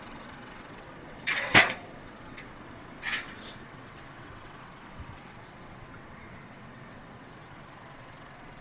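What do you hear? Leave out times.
A steady high-pitched insect trill, a continuous chirring.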